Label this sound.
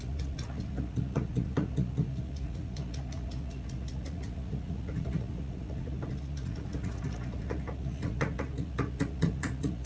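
hands handling bottle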